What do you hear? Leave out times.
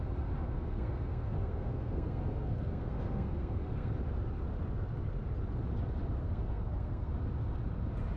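Steady travel noise of a moving road vehicle: a constant low rumble of engine, tyres and air, with faint steady whining tones above it.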